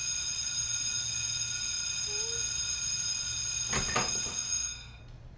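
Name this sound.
bell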